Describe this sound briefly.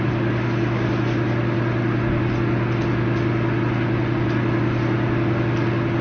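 Steady mechanical hum.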